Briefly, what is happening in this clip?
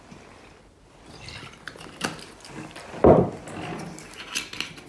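Glass liquor bottles being handled.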